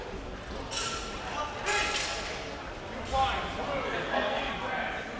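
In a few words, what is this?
sword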